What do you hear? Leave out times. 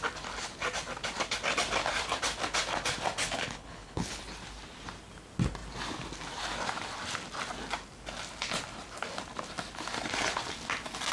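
Plastic mailer bag crinkling and rustling as it is handled, cut open with scissors and its bubble-wrap lining torn.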